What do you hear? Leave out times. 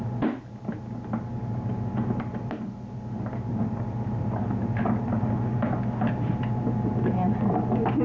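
Steady electric hum of the simulated spacesuit backpack's air fans, with scattered clicks and knocks as the plastic air hoses and helmet fittings are handled and attached.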